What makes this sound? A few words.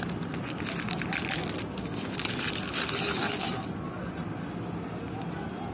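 plastic wrapper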